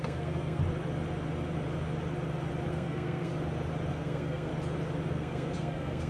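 A steady low hum with an even hiss over it, with a few faint small clicks.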